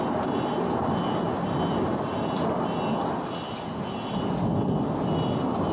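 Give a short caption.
Thunder and heavy rain.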